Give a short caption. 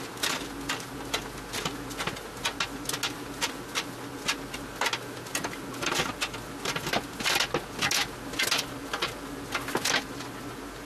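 Felt-tip marker and steel rule worked over an aluminum sheet.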